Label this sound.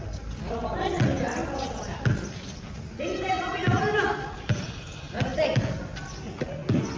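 basketball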